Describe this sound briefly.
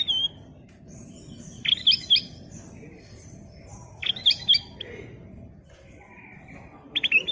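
Ruby-throated bulbul (kutilang emas) singing.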